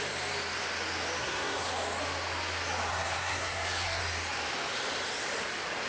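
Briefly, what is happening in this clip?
Several 1/10-scale electric RC sprint cars racing on a dirt oval, their motors whining high and rising and falling in pitch as they pass, over a steady hiss.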